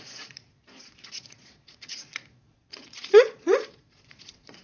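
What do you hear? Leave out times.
Plastic condiment packets crinkling and rustling in irregular short crackles.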